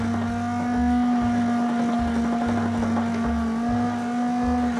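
Immersion blender running steadily in a glass bowl, puréeing avocado soup with vegetable stock and olive oil until it turns smooth; a steady motor hum whose pitch wavers slightly as it works the thick mixture.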